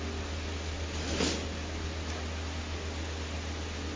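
Steady low hum throughout, with one short scraping rattle of a stainless steel grating panel being handled about one and a half seconds in.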